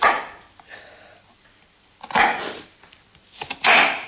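Onions being cut on a wooden cutting board: three short, crisp strokes about a second and a half apart, each fading quickly.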